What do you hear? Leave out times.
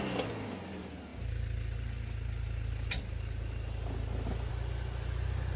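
4x4 off-road SUVs' engines running as they crawl through a rutted dirt gully.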